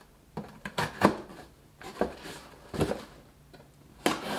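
Cardboard shipping box being cut open with a knife: the blade slicing and scraping along the packing tape, with sharp knocks and scrapes against the cardboard and a longer ripping hiss near the end.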